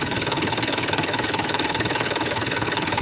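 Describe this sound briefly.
Diesel engine of a Mahindra Major jeep, running steadily at idle.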